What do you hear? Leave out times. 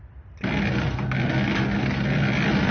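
Portable drum cement mixer running, its drum turning and churning a batch of mortar.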